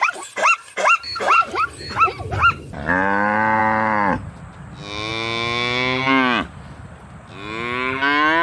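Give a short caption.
A run of different animal calls, one after another with short gaps.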